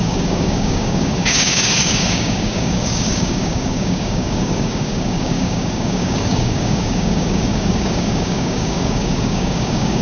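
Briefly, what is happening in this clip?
High-pressure washer wands spraying water onto a semi truck.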